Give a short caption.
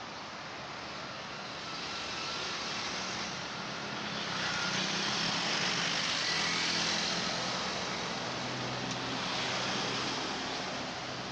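Road traffic going by: a continuous hiss of passing vehicles, with several swelling as they pass close.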